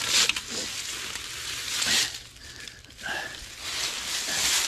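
Dry fallen leaves crunching and rustling underfoot and under hand as a hunter shifts around and reaches for a downed deer. The rustling comes in several spells about a second apart.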